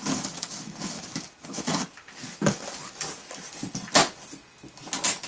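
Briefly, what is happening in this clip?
Scissors snipping and scraping through packing tape on a cardboard box: irregular clicks, tape tearing and cardboard rustling.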